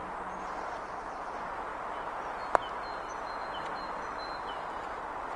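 A croquet mallet strikes a ball once, a single sharp knock about two and a half seconds in. Behind it is a steady outdoor hush with birds chirping.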